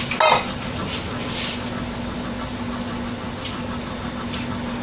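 A single sharp clank of kitchenware, a dish or utensil struck against a pot, with a brief ring, about half a second in. A steady low hum runs underneath.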